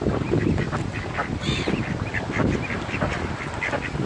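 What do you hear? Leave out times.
Waterfowl calling: mallard ducks quacking and mute swans calling as they feed on bread.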